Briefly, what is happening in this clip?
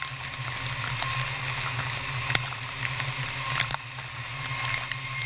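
Flood coolant spraying and splashing inside a CNC vertical mill's enclosure during milling, over a steady low machine hum.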